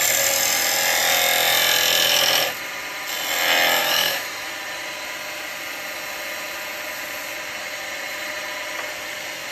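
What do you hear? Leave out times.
Wood lathe running with a steady motor hum while a spindle gouge cuts a small bowl blank in repeated stretches of scraping hiss.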